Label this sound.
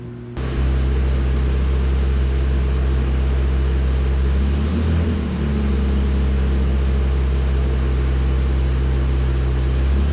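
car engine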